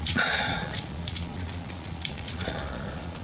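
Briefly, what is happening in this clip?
Small plastic clicks and scrapes from the parts of a Masterpiece MP-17 Prowl transforming robot figure, handled and pressed together while tabs are fitted.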